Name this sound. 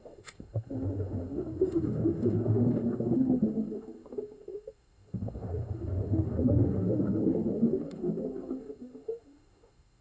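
underwater noise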